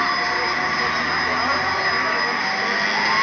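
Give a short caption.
Steady outdoor amusement-ride din: a continuous background rush with a steady high-pitched hum and faint, distant voices.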